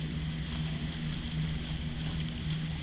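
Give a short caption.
A steady low mechanical hum, like an engine running.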